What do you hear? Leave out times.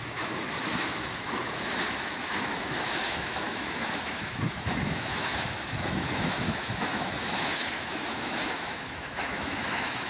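Propeller of a Liberty ship turning at the surface beside the rudder, churning and splashing the water in repeated surges, with wind buffeting the microphone. A low steady hum runs underneath and fades out after about two-thirds of the time.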